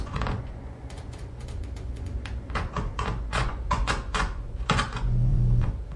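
A run of quick clicks and taps as buttons on a small desk-top device are pressed and handled. Near the end a steady low hum swells up, a low tone of the kind played through the chair's transducers.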